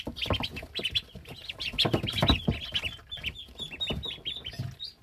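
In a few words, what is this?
duckling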